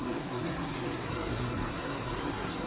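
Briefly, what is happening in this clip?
Steady low rumble of distant city and rail traffic.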